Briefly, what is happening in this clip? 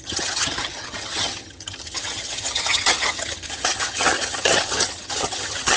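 A plastic mailer bag is opened and clear plastic bags are pulled out of it, crinkling and rustling.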